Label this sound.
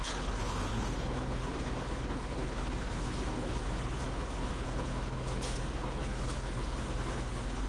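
crane engine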